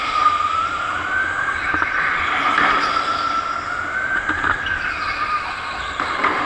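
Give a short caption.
Electric go-kart's motor whining, its pitch sinking and rising several times as the kart slows for corners and speeds up again. A few short sharp clicks sound over it.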